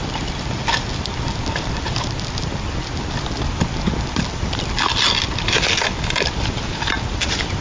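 A knife shaving and scraping a flat strip of split bamboo in a handful of short strokes bunched together about five to six seconds in, with sharp single snaps, the loudest about four seconds in.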